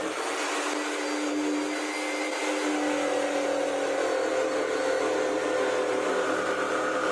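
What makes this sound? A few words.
power tool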